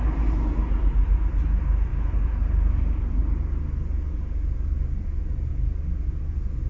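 Car driving along a street: a steady low rumble of engine and tyres, with more road noise in the first few seconds that eases off.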